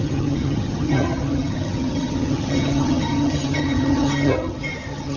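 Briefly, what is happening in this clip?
Union Pacific diesel freight locomotives running past loudly, sounding their multi-note horn.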